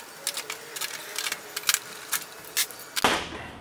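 Sharp, irregular clicks of spring clecos being released and pulled out of drilled holes in a fiberglass fender flare, a few a second, with a louder knock about three seconds in.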